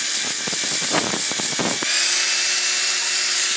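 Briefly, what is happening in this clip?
Electric angle grinder running steadily, its abrasive wheel grinding the steel of a serrated blade to finish it. A constant motor whine runs under a harsh grinding rasp that swells and drops again and again as the wheel bites into the steel.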